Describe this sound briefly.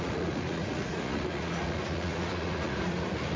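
Loaded covered hopper cars of a freight train rolling steadily past, their steel wheels rumbling and clicking on the rails.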